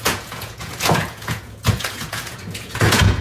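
Cardboard shipping box being unpacked, with its plastic packing straps pulled off and the box handled: irregular sharp clicks, snaps and scrapes, the loudest cluster near the end.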